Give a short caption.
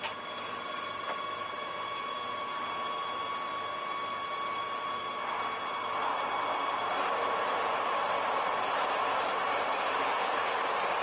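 Ship's machinery running with a steady high whine as a large car ferry berths.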